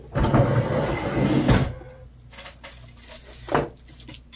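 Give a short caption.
Handling noise from a phone being held and shifted on a tabletop.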